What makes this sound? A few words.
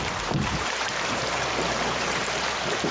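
river water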